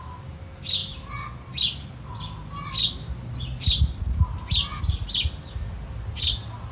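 Small birds chirping, short high calls repeating about once or twice a second, with a low rumble and a few low thumps about halfway through.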